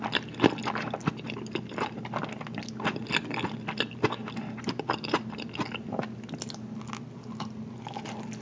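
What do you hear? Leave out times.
Close-miked chewing of fresh mozzarella and tomato slices in balsamic dressing: wet mouth clicks and smacks in bunches, with quieter stretches between. A steady low hum sits underneath.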